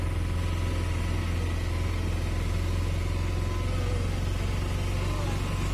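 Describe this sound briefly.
Vehicle engine running steadily as it drives along, a loud low drone with a constant note.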